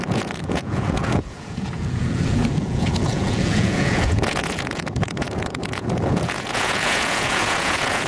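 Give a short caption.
Strong storm wind buffeting the microphone with low, uneven rumbles.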